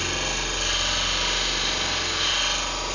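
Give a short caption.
Bench grinder made from a restored electric water pump motor, its stone wheel grinding a metal bar: a steady grinding hiss over the motor's low hum.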